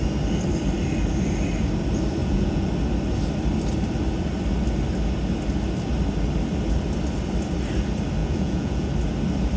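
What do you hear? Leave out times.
Steady low rumble inside the cabin of a Boeing 737-700 moving on the ground.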